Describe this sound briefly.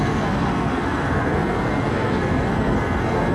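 Passenger train rolling slowly past, a steady rumble of wheels on the rails.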